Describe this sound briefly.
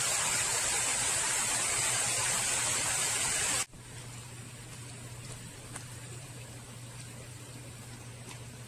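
Marinated beef tapa sizzling in a frying pan.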